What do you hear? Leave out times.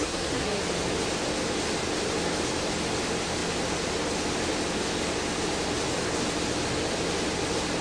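Steady workshop background noise: a constant rushing hum with several steady low tones, like ventilation fans or running machinery.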